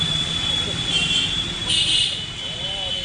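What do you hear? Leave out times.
Outdoor street ambience: steady traffic noise and indistinct voices.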